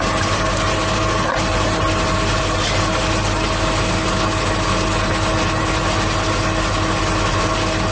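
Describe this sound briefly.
Steady machine hum made of several even tones.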